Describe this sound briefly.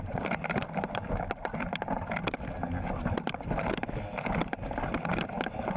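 Weight-shift ultralight trike's engine running steadily on approach.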